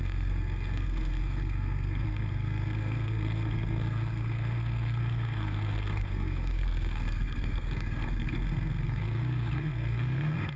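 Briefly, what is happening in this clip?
ATV engine running hard and loud on a rough dirt trail, its pitch rising and falling with the throttle, over a steady rushing noise.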